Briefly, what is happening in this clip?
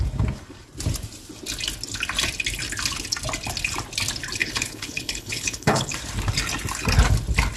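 Hands swishing and rinsing fresh herbs and green onions in a bowl of water in a kitchen sink: irregular splashing and dripping.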